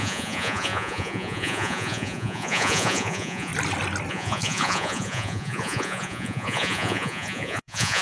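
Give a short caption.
Floodwater sloshing and trickling as someone wades through knee-deep water in a flooded street.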